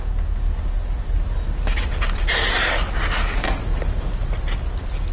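A metal utensil scraping and rubbing inside a styrofoam takeout container, with one longer, louder scrape about two and a half seconds in.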